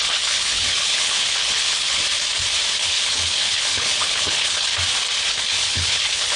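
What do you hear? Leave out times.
Fried rice with chard and popcorn sizzling steadily in a hot electric wok, stirred through with a wooden spoon, with irregular soft knocks and scrapes of the spoon against the pan.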